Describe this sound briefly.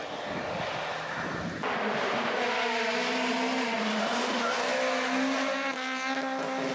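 Small hatchback autoslalom cars driven hard between cones on tarmac: engines revving up and down through the gears, with tyres squealing and skidding in the tight turns. The sound changes abruptly a few times as it cuts from one car to the next.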